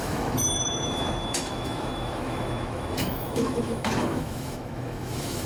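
Inclined elevator's sliding car doors closing: a thin high steady tone sounds for a couple of seconds, with several sharp clunks, over a steady low hum.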